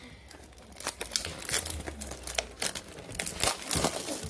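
Clear plastic shrink wrap crinkling and tearing as it is pulled off a cardboard trading-card box, a dense run of irregular crackles.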